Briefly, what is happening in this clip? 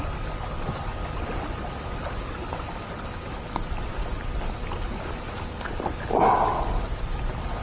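Lake water lapping against a plastic sit-on-top fishing kayak, with wind rumbling on the microphone.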